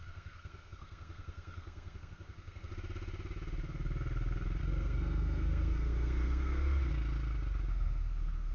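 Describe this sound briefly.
Honda CRF50's small single-cylinder four-stroke engine running at low speed.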